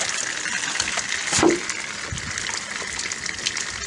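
Water running and trickling out of bullet-holed plastic gallon jugs. About one and a half seconds in, a single sharp knock of a hand against a jug stands out.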